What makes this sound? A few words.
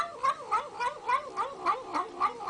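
cat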